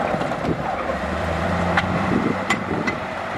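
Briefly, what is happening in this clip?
Heavy diesel earthmoving machinery running under varying load.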